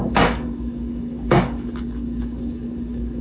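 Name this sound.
tapping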